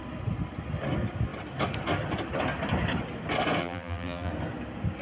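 SANY SY225 crawler excavator's diesel engine running steadily while the machine digs in broken rock, with short knocks and two louder bursts of scraping noise about two and three and a half seconds in as the bucket works the stone.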